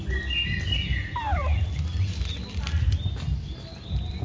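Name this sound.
monkey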